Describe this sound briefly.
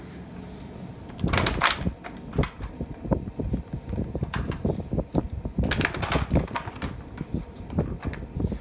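Dogs working plastic puzzle feeder toys with their noses and paws, the plastic parts clicking and clacking.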